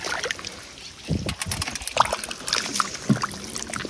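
Hands sloshing and splashing in shallow muddy water, with scattered small clicks and two soft thumps.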